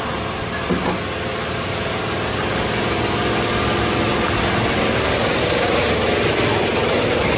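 1979 Chevrolet Malibu's engine running steadily, a little louder in the second half as the car is moved back. There is a short knock about half a second in.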